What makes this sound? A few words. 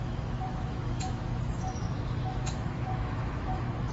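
wrench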